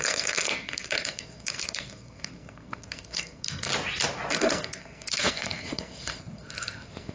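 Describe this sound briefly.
Foil Pokémon booster pack wrapper being crinkled and torn open by hand, in irregular crackling bursts.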